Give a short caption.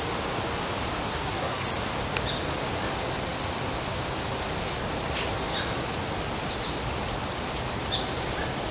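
Woodland ambience.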